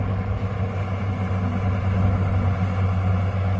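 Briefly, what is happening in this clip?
Heavy diesel earthmoving machine running steadily, its engine note shifting a few times.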